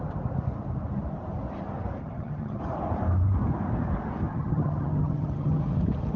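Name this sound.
car door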